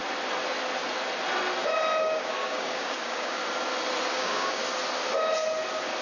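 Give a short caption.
Simco CNC-1350 CNC spring forming machine running through its cycles: a steady mechanical noise.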